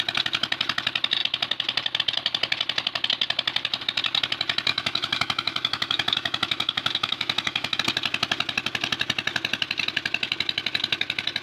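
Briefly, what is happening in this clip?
25 HP Petter diesel engine driving a tubewell pump, running steadily with a fast, even chugging beat.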